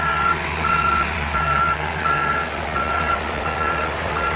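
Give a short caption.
Komatsu D31EX crawler bulldozer's diesel engine running steadily as it works the soil.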